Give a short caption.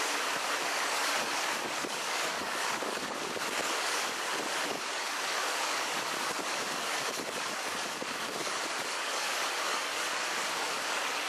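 Wind buffeting the microphone on the open deck of a moving passenger ferry, with water rushing along the hull: a steady rushing noise.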